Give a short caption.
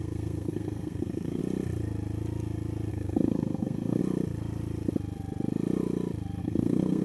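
Sinnis Blade trail motorcycle's engine revving up and down as the throttle is opened and eased off over uneven ground.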